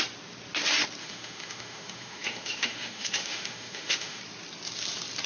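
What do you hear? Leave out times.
Metal spatula clinking and scraping against a charcoal grill's grate while foil-wrapped fish packets are flipped and shifted, with foil crinkling. There are a few sharp clinks.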